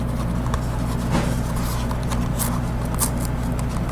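A 5x7 'Dare to Tear' trading card being picked at and torn open by hand, giving a few short paper crackles. Under them runs a loud, steady electrical hum.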